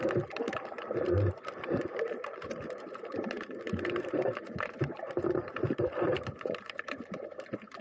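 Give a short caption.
Muffled underwater sound with irregular clicking and crackling as the camera moves over the reef.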